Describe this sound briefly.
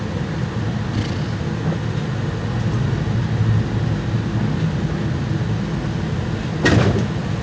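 Solaris Urbino 18 articulated city bus running, a steady low engine and drivetrain hum heard inside the passenger cabin.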